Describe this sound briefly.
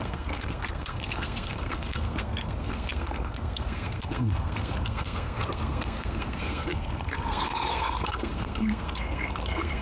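Several people eating braised spicy seafood with chopsticks from bowls: chewing and slurping, with many short clicks of chopsticks on bowls and a few louder slurps. A steady low rumble runs underneath.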